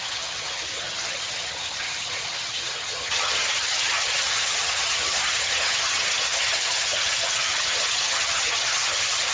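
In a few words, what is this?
trickling water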